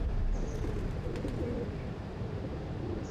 Sound effects > Animals
250629 08h10 Quai Choiseul - Pigeons
Subject : Recording the pigeons over the ledge of Quai Choiseul. Date YMD : 2025 June 29 Morning 08h10 Location : Albi 81000 Tarn Occitanie France. Sennheiser MKE600 with stock windcover P48, no filter. Weather : Sunny no wind/cloud. Processing : Trimmed in Audacity. Notes : There’s “Pause Guitare” being installed. So you may hear construction work in the background. Funnily enough a lady stopped a few meters away and contemplated the view as I was recording. It's probable that without my presence, she wouldn't have stopped to contemplate the view. I also had the competitive monkey brain to think "I must out contemplate the moment" and waited for her to pass by before stopping the recording lol. Tips : With the handheld nature of it all. You may want to add a HPF even if only 30-40hz.